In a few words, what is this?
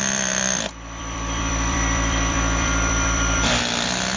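air chisel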